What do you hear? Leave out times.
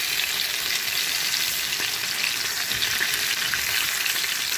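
Large head-on shrimp, dusted in flour, sizzling steadily in hot olive oil in a frying pan, with fine crackling throughout. Occasional light scrapes and clicks of metal tongs turning them.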